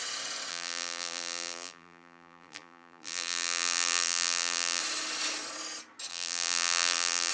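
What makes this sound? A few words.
wood lathe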